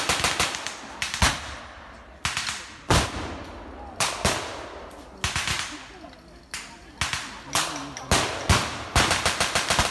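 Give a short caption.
Blank-firing weapons in a mock battle: bursts of rapid automatic machine-gun fire mixed with single rifle shots, going on almost without pause.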